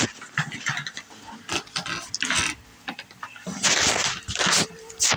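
Irregular scuffing footsteps and rustling handling noise from a phone carried while walking, with louder bursts about four seconds in and near the end.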